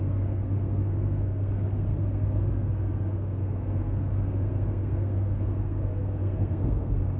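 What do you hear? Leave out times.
A car's engine and tyre rumble, heard from inside the cabin while driving along a paved road.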